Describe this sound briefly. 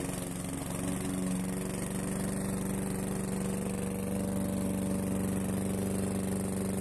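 Hyundai HDM 510P lawn mower's 173 cc OHV petrol engine running as it cuts grass.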